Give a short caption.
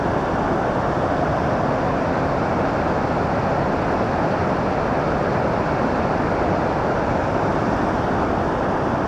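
Bow River rushing through the rapids leading to Bow Falls: a steady, unbroken noise of fast water.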